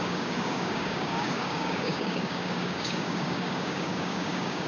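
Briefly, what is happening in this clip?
Dogs playing around a person on grass.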